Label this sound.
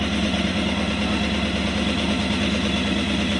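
car engine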